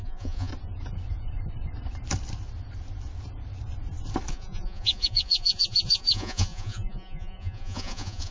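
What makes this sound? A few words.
bird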